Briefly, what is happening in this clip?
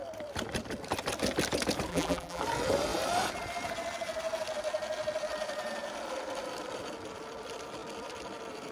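Segway X260 electric dirt bike's motor whining, its pitch rising and falling as the bike speeds up and slows, over wind and tyre noise.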